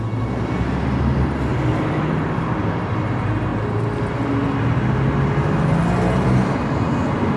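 Street traffic ambience: a steady wash of road noise from cars at an intersection, with a faint engine hum rising slightly about five and a half seconds in.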